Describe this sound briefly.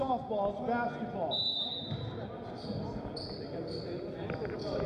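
Voices of players and spectators echoing in a gymnasium, with a basketball bouncing on the hardwood floor and a few short, high-pitched tones.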